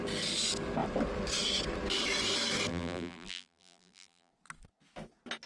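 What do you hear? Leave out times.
Record Power wood lathe running with its steady motor hum while a turning tool cuts into a spinning cherry-wood goblet blank in repeated scraping passes with short breaks.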